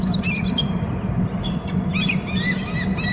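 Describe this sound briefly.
Bald eagles giving alert calls.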